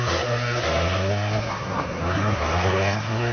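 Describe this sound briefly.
Several vintage two-stroke snowmobile engines racing, revving up and easing off again and again, their pitch repeatedly climbing and falling.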